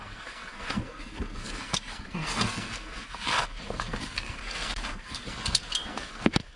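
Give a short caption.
Caver crawling through a tight rock squeeze: oversuit and gear scraping and rustling against the rock, with effortful breathing and grunts.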